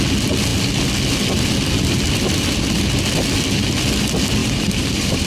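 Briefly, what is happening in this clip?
Heavy rain beating on a car's roof and windshield, heard from inside the cabin as a steady wash of noise, with the tyres running through standing water on a flooded road and the engine underneath.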